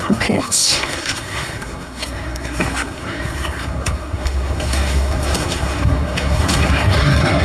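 Paper handling: the pages of a spiral-bound paper journal being turned, with a brief rustle of paper about half a second in and faint scattered handling sounds after. A low rumble builds through the second half.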